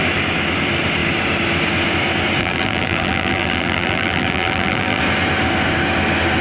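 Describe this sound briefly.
Diesel road sweeper running steadily as it drives along, its engine drone mixed with the rotating side brushes working on the pavement.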